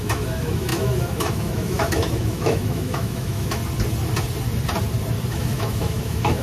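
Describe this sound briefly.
Stir-frying in woks: metal spatulas and ladles scraping and clanking against the steel pans while food sizzles, over a steady low rumble. The clanks are irregular, with several sharp ones standing out.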